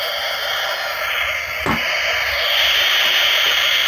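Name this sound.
grill sizzle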